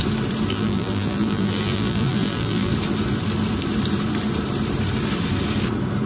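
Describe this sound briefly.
Shredded-potato pancakes frying in shallow oil in a nonstick pan: a steady sizzle over a low hum.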